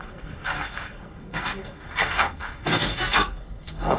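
Steel clinking and scraping as a bar is handled and pushed into the coals of a blacksmith's forge: a few separate clinks, with the loudest clatter about three seconds in.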